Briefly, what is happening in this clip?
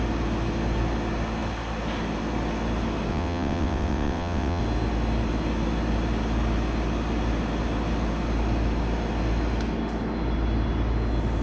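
Vacuum pump running with a steady hum while it pulls vacuum through a freshly poured investment-casting flask.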